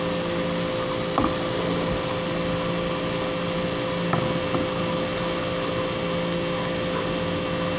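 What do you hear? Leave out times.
Steady electrical mains hum with a few light clicks of glassware being handled.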